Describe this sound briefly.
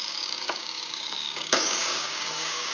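A band saw cutting small wooden blocks with a steady rasp.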